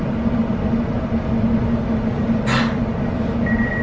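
Interior of a Greater Anglia Class 720 electric multiple unit: a steady rumble with a low hum. A brief hiss comes about two-thirds of the way in, and a steady high whine starts near the end.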